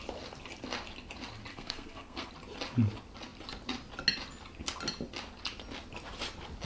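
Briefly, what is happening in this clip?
Table-eating sounds: chopsticks and spoons clicking against bowls and a metal pan.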